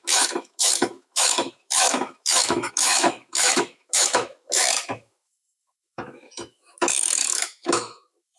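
Ratchet spanner clicking in quick repeated strokes, a little over two a second, as nylock nuts are run up onto the differential mounting studs. About four and a half seconds in it pauses briefly, with a few faint ticks, then comes back as two longer ratcheting runs near the end.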